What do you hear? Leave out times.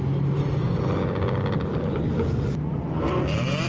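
Several cars' engines running and revving as they accelerate away across a parking lot, with pitch rising and falling a few times.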